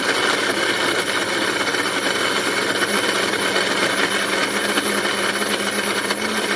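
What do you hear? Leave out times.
Magic Bullet blender motor running at full speed, loud and steady, grinding thawed corn kernels into a thick batter.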